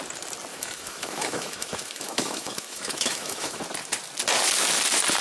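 Ice axe picks and crampon points striking the ice of a frozen waterfall, a scatter of sharp knocks. About four and a half seconds in comes a sudden, louder rushing hiss that lasts about a second and fades.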